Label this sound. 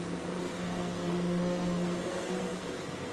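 machinery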